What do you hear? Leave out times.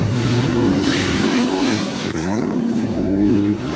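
Motocross dirt bikes ridden on a track, their engines revving up and down with the throttle through the turns, pitch rising and falling continuously.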